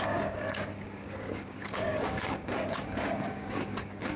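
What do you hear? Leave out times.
Close-miked eating sounds of rice and fish curry eaten by hand: wet chewing with sharp lip and mouth clicks coming irregularly, and fingers squishing the rice and curry together on the plate.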